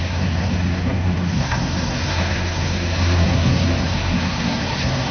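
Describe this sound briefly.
Kubota U20 mini excavator's diesel engine running steadily while the boom and bucket are worked on the hydraulics.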